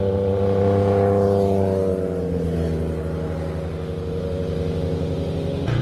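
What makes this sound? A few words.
motorcycle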